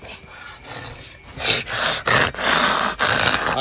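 A person making harsh, rasping growling noises. It starts about one and a half seconds in, lasts about two seconds, and carries no clear pitch.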